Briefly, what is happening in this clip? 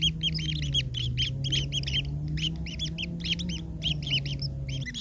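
White-throated kingfisher nestlings begging.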